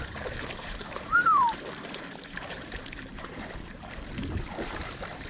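Water swishing and rippling as a cast net's line is pulled in through shallow water. About one and a half seconds in, a single short high note falls in pitch, the loudest sound.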